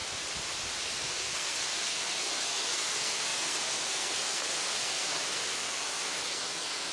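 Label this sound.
running water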